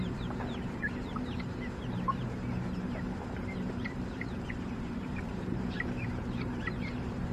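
Young chickens in a coop peeping and chirping softly, many short chirps scattered throughout, with one slightly louder call about two and a half seconds in, over a steady low hum.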